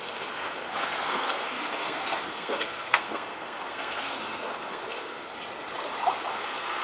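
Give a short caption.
Seawater lapping and trickling at the shoreline, with a few light splashes.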